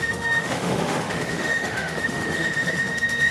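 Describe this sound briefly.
Small park train rumbling and clattering along the track.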